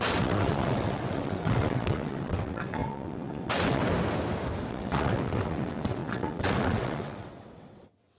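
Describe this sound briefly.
Heavy naval guns firing during a warship exercise.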